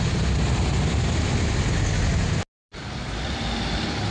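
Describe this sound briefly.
Car engine running as a Toyota Innova MPV drives slowly up a steep, rutted dirt track. The sound is steady throughout.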